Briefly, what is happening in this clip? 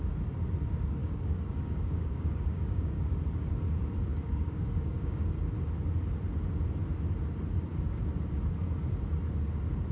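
Steady cabin noise inside an Airbus A319 in flight on approach: a low engine and airflow rumble with a faint steady hum above it.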